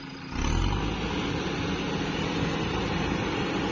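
Heavy diesel engine revving up sharply about half a second in, then running hard at high revs.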